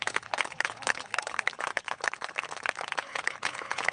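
A small audience clapping: many separate hand claps close together, unevenly spaced.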